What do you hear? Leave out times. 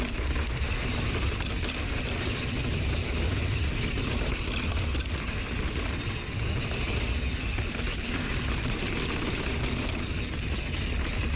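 Santa Cruz Hightower LT mountain bike rolling fast down a dry dirt singletrack: tyres running over dirt and small rocks under a steady, heavy rumble of wind on the action-camera microphone.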